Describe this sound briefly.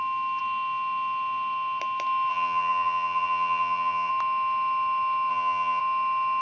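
Midland NOAA weather radio sounding the 1050 Hz warning alarm tone through its small speaker.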